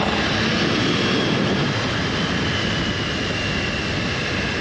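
Triumph Tiger 660's inline three-cylinder engine pulling in gear from low revs at part throttle, its note rising through the first second, over steady wind and road rush.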